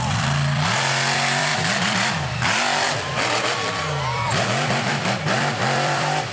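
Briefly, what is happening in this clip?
Hooked monster truck's engine revving hard over and over, its pitch climbing and falling again several times in quick succession as the truck is driven.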